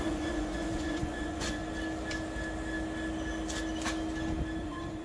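EWS Class 66 diesel locomotive passing close by, its two-stroke V12 engine giving a steady drone with a strong steady tone. A few sharp clicks come through, and the sound slowly gets quieter toward the end.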